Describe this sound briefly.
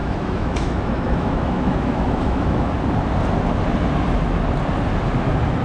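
Steady city street traffic noise, a dense rumble of passing vehicles.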